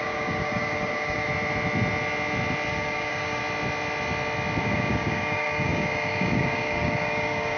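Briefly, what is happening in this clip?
A CNC milling machine's end mill cutting a metal mold core under flood coolant: a steady whine of spindle and cut.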